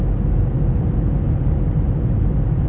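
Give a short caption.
Jet airliner cabin noise in flight: a steady low rumble of engines and rushing air, with a faint steady hum over it.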